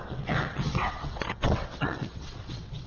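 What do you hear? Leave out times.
A Boston terrier barking in several short bursts.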